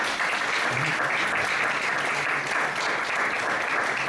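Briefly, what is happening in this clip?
Audience applauding steadily.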